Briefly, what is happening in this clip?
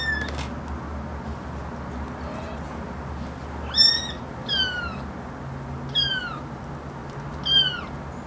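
Bengal kittens mewing during rough play: about eight short, high-pitched mews, each falling in pitch.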